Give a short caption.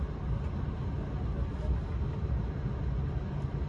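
Running noise of an E4 series Max double-decker Shinkansen, heard from on board at speed: a steady low rumble with faint scattered ticks.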